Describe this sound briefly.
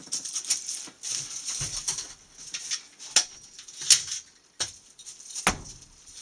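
A foil-wrapped, wood-framed foam board being handled: the foil rustles and crinkles under the hands, with a string of irregular sharp knocks and taps from the wooden frame.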